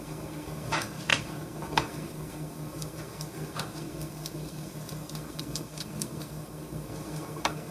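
Irregular small clicks and ticks of a grey squirrel nibbling and licking food off a fork, with a few louder clicks, over a steady low hum.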